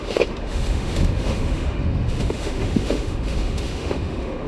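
Baby stroller's wheels rolling over a paved pavement, a steady rumble with a few light knocks and rattles, the buggy loaded with full rubbish bags.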